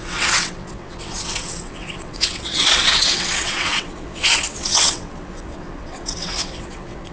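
Metal melon baller scooping into watermelon flesh: short, crisp, wet crunching scrapes, about five of them, the loudest about two and a half seconds in.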